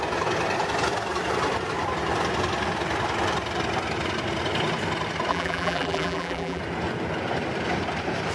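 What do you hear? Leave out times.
A heritage diesel-hauled passenger train moving out past the platform: the coach wheels clatter over the rail joints, and a diesel locomotive's engine runs underneath.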